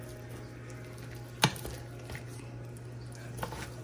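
Metal spoon scooping and cutting through baked buffalo chicken dip in a foil-lined pan: soft squishing, with one sharp click of the spoon against the pan about one and a half seconds in, over a steady low hum.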